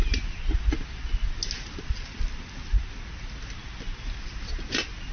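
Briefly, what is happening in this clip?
A few light clicks and small knocks from camp cooking gear being handled.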